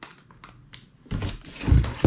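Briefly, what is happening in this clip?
A cardboard Lego set box being opened and handled, its contents rustling and scraping.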